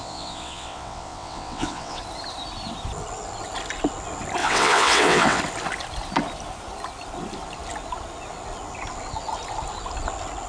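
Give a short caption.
Water sloshing and splashing in irregular swells as a person wades through thigh-deep river water in waders.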